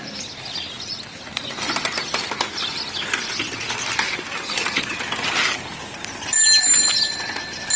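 A bicycle bell rings briefly about six seconds in, then rings again in a rapid trill near the end, over faint outdoor background noise.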